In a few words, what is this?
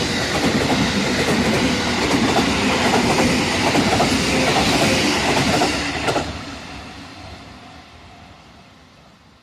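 electric train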